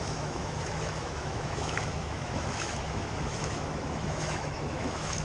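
Small waves washing in over shallow water at the shoreline, with a steady low rumble of wind on the microphone and faint soft swishes about once a second.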